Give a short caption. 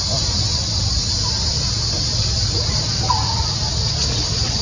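Steady high-pitched drone of forest insects.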